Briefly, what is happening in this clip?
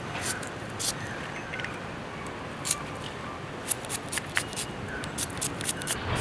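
Shallots being sliced by hand with a knife drawn against the thumb.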